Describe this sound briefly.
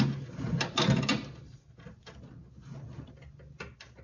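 Clicks and scrapes of a wire's metal spade connector being pushed onto a terminal of a VW Beetle's fuse block, with the wires rustling.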